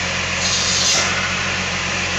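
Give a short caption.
A chainsaw in a sawhorse cutting frame revs up and down again and again as it cuts through logs.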